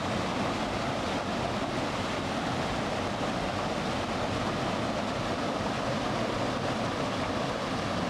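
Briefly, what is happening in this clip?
Mountain stream cascading in a small waterfall between boulders: a loud, steady, unbroken rush of water.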